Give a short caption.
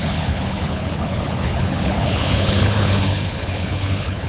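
Busy city road traffic.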